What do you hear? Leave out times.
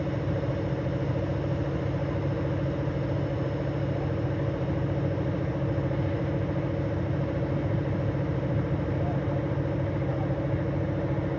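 Diesel locomotive engine idling steadily with the train standing, a constant low hum that holds one pitch throughout.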